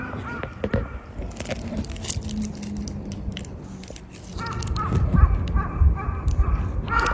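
A crow calling in quick series of short caws: a few at the start, then a long fast run through the second half. Sharp high ticks come in the quieter middle stretch.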